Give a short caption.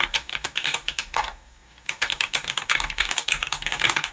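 Typing on a KBDfans Tofu 60% aluminium keyboard with lubed Tealios V2 67g linear switches, an aluminium plate and GMK keycaps.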